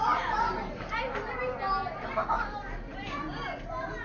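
Overlapping chatter of a crowd of visitors, with children's voices among them and no single clear speaker.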